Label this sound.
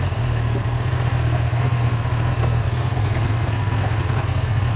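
engine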